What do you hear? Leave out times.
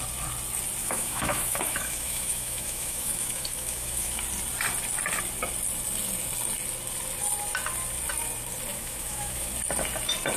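Pork belly slices sizzling steadily on a charcoal-fired tabletop grill plate, with scattered clicks and scrapes of metal tongs as the meat is moved and turned.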